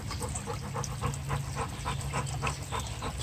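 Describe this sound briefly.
Shallow brook trickling, with water sloshing as a Labrador wades in it, and a few sharp clicks.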